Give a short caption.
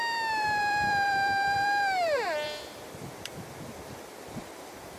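Nokta Force metal detector in pinpoint mode: a steady tone that rises in pitch and loudness each time the search coil passes over the target and sinks back as it moves off, four swells in all.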